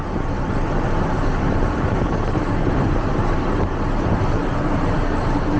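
Steady loud rumbling on the open deck of the passenger ship KM Dorolonda under way: engine and sea noise mixed with wind on the microphone, with a faint steady hum.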